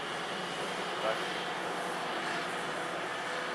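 Volvo EC700B LC crawler excavator's diesel engine running steadily under load, heard from a distance, as its boom and bucket swing over to load a dump truck.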